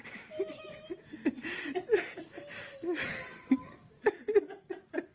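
People laughing and chuckling in short, breathy bursts, with a run of sharp clicks near the end.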